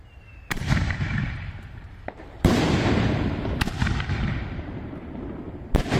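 Aerial fireworks bursting overhead: four loud bangs over about five seconds, each trailing off in a long rolling echo, with a smaller crack between the first two.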